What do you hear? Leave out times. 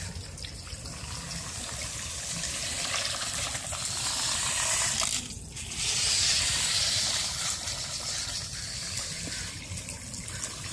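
Lego Technic model car driven by two Power Functions large 9-volt motors running over wet concrete: a hissing whir of motors, gears and wet tyres that swells several times as the car passes close, with a few sharp clicks.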